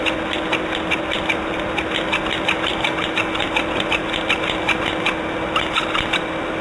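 A small machine runs with a steady hum and irregular sharp clicks while eye holes are cut in cloth.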